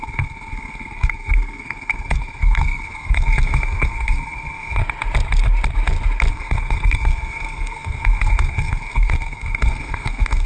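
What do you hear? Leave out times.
Wind buffeting the microphone while a Honda CRF450X dirt bike is ridden fast over a rough dirt trail, its single-cylinder four-stroke engine running underneath the gusts. Irregular knocks and rattles come from the bike hitting bumps.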